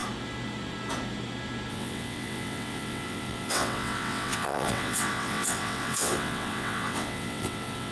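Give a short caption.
CNC lathe tool turret indexing to a newly selected tool: a series of sharp clunks and knocks in uneven clusters over a steady hum.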